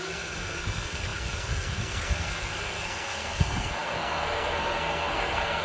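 Electric drill running steadily with an eighth-inch bit, drilling out a rivet in a small metal bracket held in the hand. Its pitch sags slightly near the end.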